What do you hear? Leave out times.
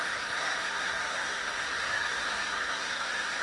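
Motorcycle riding at a steady speed: an even rush of wind on the microphone mixed with road noise, with no change in pace.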